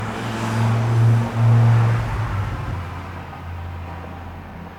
Strada Nicolae Milescu Spătaru, Chișinău, Moldova - The unfinished bridge at Ciocana
The recording was done on the top of a unfinished bridge at the end of the city Chisinau. On that bridge often young folks come and hung around. In the recording are sounds of all sorts of cars, people talking here and there and some crickets a little later on. The recording was done with Zoom H6 (SSH-6).